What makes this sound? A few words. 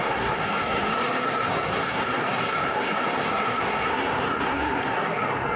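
RC truck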